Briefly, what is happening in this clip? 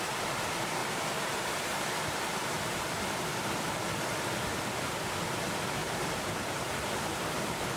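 Flash flood of muddy water pouring over a sandstone ledge and churning down the canyon channel.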